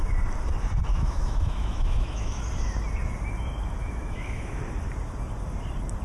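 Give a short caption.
Outdoor ambience of low wind rumble on the microphone with scattered small bird chirps.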